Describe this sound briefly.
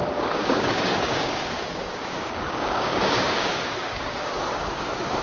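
Sea waves washing onto the shore, with wind buffeting the microphone.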